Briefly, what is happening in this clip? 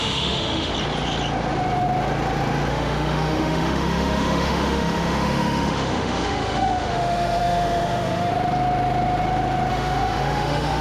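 Go-kart engine heard onboard at speed, its revs rising and falling as the kart accelerates and slows through the corners.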